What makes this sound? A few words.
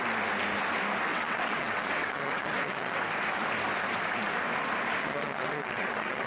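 crowd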